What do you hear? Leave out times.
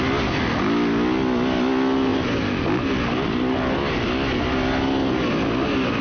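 Dirt bike engine running at high revs, its pitch rising and falling again and again as the throttle is worked.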